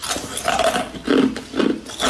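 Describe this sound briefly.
Hard ice being bitten and chewed close to the mic.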